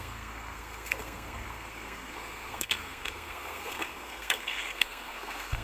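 Clear, shallow mountain stream running over stones, with a few sharp clicks and knocks as stones in the streambed are stirred.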